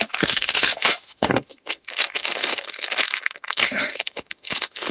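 Cardboard box and plastic toy packaging being handled and opened by hand: dense, irregular crackling and crinkling.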